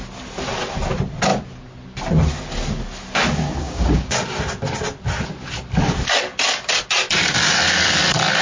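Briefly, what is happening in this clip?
Large cardboard moving box being assembled by hand: knocks and rustles of the cardboard as the flaps are folded.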